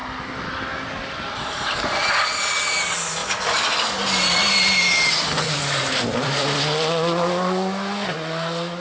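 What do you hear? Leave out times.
Two Škoda Fabia R5 rally cars pass in turn on tarmac, each running hard through the corner. The engine note falls and climbs with sharp steps at each gear change, with a short lull between the two cars.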